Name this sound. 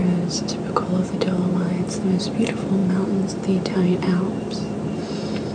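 whispering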